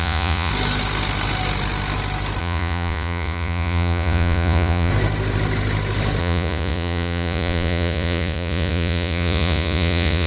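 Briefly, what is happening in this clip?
1964 David Brown tractor engine running steadily as it pulls a harrow across a paddock.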